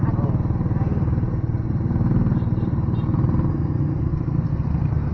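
Motorcycle engine of a motorcycle-and-sidecar tricycle running steadily under way, heard from inside the sidecar: a loud, low, fast-pulsing engine note.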